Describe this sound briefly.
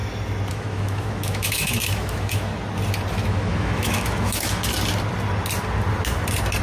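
Irregular small metallic clicks and light scrapes of a brushcutter's coiled recoil-starter spring and a steel binder clip being worked into the plastic starter pulley by hand. A steady low hum runs underneath.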